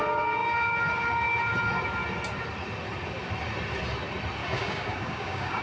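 A train horn gives a long blast of several tones that fades out about two seconds in, over the steady rumble of a moving train heard from inside a carriage.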